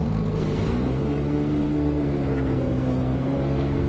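ATV engine pulling away and picking up speed, its pitch rising over about the first second and a half, then running steadily at cruising speed.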